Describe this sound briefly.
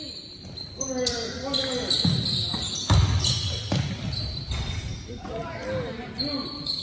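A basketball bouncing on a hardwood gym floor, with sneakers squeaking, while spectators and players talk and call out, all echoing in a large hall. The sounds come in bursts.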